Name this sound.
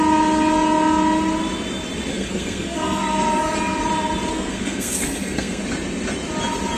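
train horn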